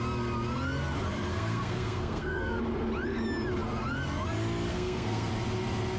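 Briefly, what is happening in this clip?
Professional drift car's engine revving hard, its pitch rising and falling through a drift, with high wavering squeals over it, heard from inside the cabin.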